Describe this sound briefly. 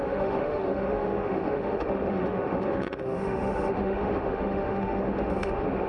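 Steady rush of wind and road rumble from a bicycle riding along a paved street, heard through a bike-mounted action camera.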